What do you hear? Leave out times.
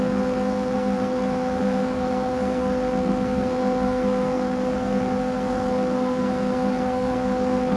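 Steady electrical hum made of several fixed pitches.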